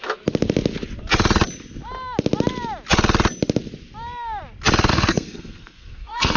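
A belt-fed 7.62 mm FN MAG-pattern general-purpose machine gun fires about six short bursts of several rounds each. Faint rising-and-falling whines sound in the gaps between bursts.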